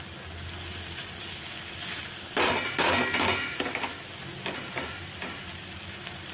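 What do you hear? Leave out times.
A metal spoon stirring and scraping thick carrot halwa around a pan, the mixture sizzling as ghee melts into it. There are irregular scrapes and a few short ringing clinks of the spoon against the pan.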